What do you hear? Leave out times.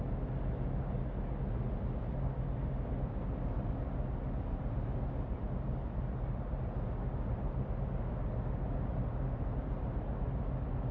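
A large ferry's engines droning steadily, a low hum over the rush of water churned up by its propellers as it manoeuvres alongside the quay to berth.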